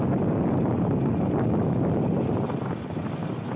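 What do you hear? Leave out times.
Steady, loud rush of wind buffeting the microphone and tyre noise from a vehicle driving on a paved road, recorded from outside by the front wheel.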